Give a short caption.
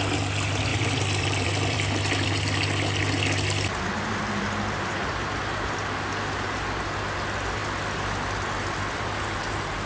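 Water pouring and trickling from bowl to bowl in a three-tier cascade fountain, over a steady low hum.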